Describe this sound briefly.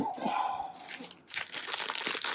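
The foil wrapper of a 2024 Bowman Baseball blaster pack being torn open and crinkled, in several spells of tearing and rustling.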